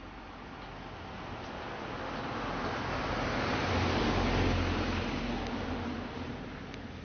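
A motor vehicle passing by on a nearby road: engine and tyre noise swell, peak about four to five seconds in, then fade away.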